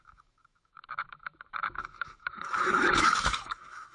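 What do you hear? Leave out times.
Scraping and rubbing noises on the housing of a Water Wolf UW 2.0 underwater fishing camera, coming in irregular bursts with short gaps.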